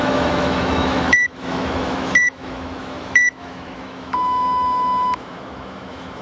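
Workout interval timer counting down to the start: three short high beeps a second apart, then one long, lower beep about a second long that signals the go.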